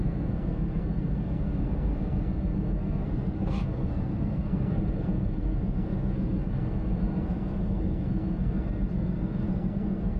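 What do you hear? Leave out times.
Steady driving noise from inside a Toyota 4Runner: its V6 engine and the road noise of the tyres running together at a constant pace.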